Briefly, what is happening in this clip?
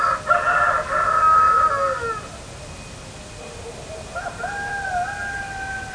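Roosters crowing.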